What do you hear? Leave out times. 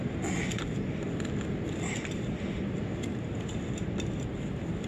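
Hand grease gun being pumped into a riding mower deck's blade spindle grease fitting: a few faint clicks and squelches over a steady low rumble.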